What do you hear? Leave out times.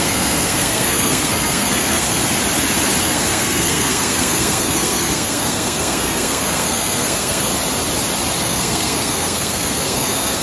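Flood-swollen mountain creek rushing as white water through a narrow rock gorge.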